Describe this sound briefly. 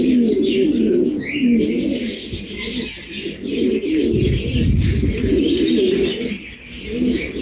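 Several birds calling at once: a steady low cooing, like doves, under many short high chirps from small birds.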